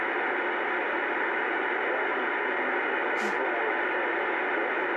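Bearcat CB radio receiving on AM channel 28: steady static hiss with faint, garbled voices buried in the noise. A short sharp click about three and a half seconds in.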